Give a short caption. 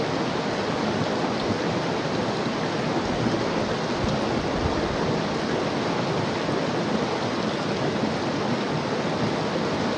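Steady rushing of a shallow stream running over rocks.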